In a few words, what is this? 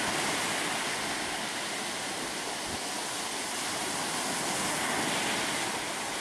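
ocean waves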